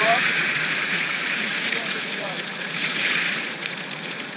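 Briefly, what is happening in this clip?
Wind buffeting the microphone.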